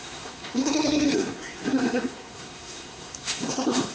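Goat bleating three times, a wavering call about a second in that is the longest and loudest, a shorter one about two seconds in, and another near the end.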